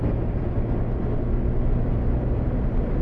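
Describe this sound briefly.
Motorcycle engine holding a steady road speed, a low even drone under wind noise on the microphone.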